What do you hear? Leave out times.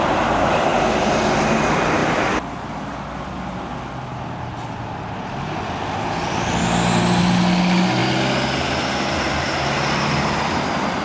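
Single-deck service bus engine running as the bus drives past and turns through a junction.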